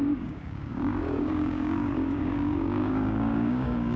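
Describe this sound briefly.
Motocross bike engine heard close up through the onboard camera's microphone, revving hard and backing off over and over as the throttle opens and closes.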